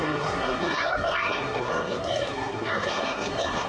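Children's voices: several kids talking excitedly, with a louder, rising high-pitched exclamation about a second in.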